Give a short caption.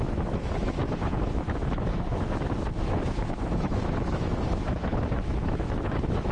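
Heavy wind rushing over the microphone of a moving boat on open water.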